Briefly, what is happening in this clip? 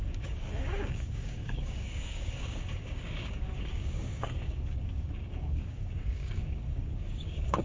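Passenger train running: a steady low rumble of the wheels on the rails heard from inside the carriage.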